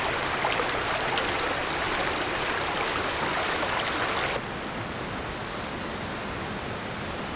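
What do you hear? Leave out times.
Shallow mountain creek running over rocks, a steady rushing of water.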